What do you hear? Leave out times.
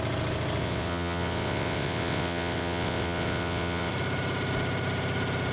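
Citroën 2CV's air-cooled flat-twin engine running, fitted with a newly replaced cooling fan.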